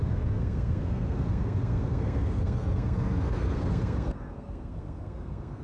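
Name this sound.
traffic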